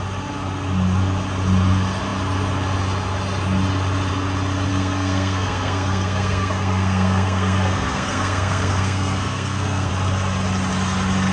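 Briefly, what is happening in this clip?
Diesel engine of a long-reach excavator working a dredging bucket from a pontoon, running with a steady low hum that swells and eases as the arm works.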